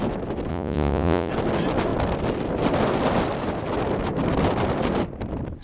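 Wind blowing across a small handheld camera's microphone: a loud, steady rush of noise that eases briefly near the end.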